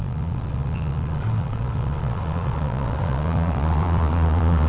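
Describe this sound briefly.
Work-truck engines idling with a steady low hum.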